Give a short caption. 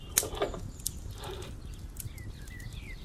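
A large steel pan of meat scraping and knocking as it is slid onto a metal rack in a wood-fired brick oven.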